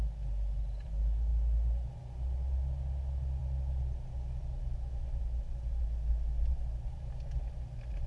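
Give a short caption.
Off-road vehicle driving slowly over a rough grassy trail, heard from inside the cab: a low rumble of engine and tyres that swells and eases over the bumps.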